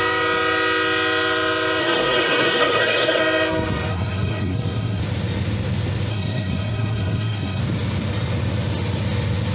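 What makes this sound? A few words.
train horn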